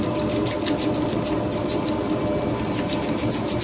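Quick scratchy scraping strokes, about four a second, as a carbon electrode is pulled from a zinc-carbon cell and the black manganese dioxide mix is scraped off it. A steady low hum runs underneath.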